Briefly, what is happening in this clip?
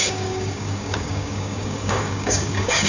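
Automatic servo-driven nut tapping machine cycling, with a low steady hum.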